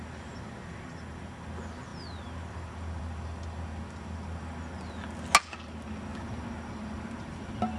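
A prototype slowpitch softball bat strikes a pitched ball once, about five and a half seconds in, making a single sharp hit over a steady low rumble.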